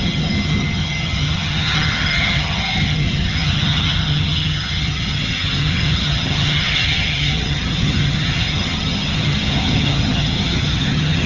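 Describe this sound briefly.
Gulfstream G450 business jet taxiing, its Rolls-Royce Tay turbofans running at low taxi power. Steady high whine over a low rumble.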